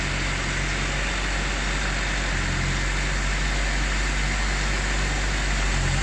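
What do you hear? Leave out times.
Low rumble of a running vehicle engine that swells and fades.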